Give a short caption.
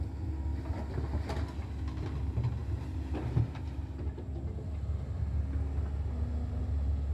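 Komatsu hydraulic excavator's diesel engine running steadily while loading stone into a dump truck.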